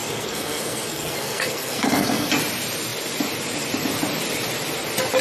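A steel ladle scraping and clinking against a kadai while boiled vegetables are stirred into masala. The clinks cluster about one and a half seconds in and again near the end, over a steady hiss.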